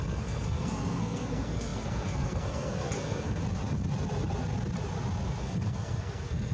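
A steady, loud low rumbling noise throughout, with a few faint short high tones in the middle.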